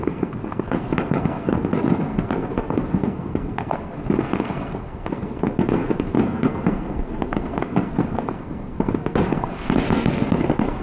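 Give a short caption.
Many fireworks going off at once: a dense, irregular run of bangs and pops with crackling, heavier in a few stretches.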